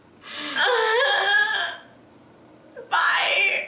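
A young woman's voice letting out a drawn-out, wavering wail of mock crying at being overwhelmed, lasting more than a second. A second, shorter wail follows near the end.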